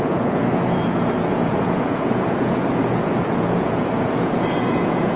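Steady, loud running of a GMC RTS transit bus's Detroit Diesel 6V92 two-stroke diesel engine, echoing in an underpass.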